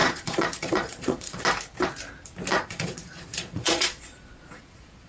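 Ratchet wrench clicking slowly, about three sharp metallic clicks a second, as a rocker-cover bolt is undone. The loudest pair of clicks comes about three and a half seconds in, and the clicking stops soon after.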